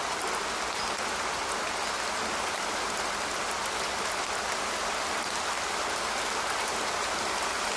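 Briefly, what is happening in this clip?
Rain falling steadily, an even hiss with a few scattered drop ticks.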